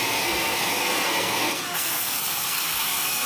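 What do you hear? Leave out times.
Large band sawmill blade cutting lengthwise through a coconut palm (glugu) log: a loud, steady rushing noise that shifts abruptly several times.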